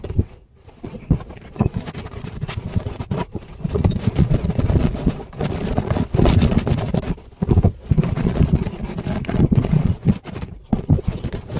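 A cloth rag rubbing and dabbing over a painted wooden chest, working brown acrylic paint on to weather it, with irregular scratchy rubbing. Short light knocks come as the wooden box is handled and turned, the loudest a little past the middle.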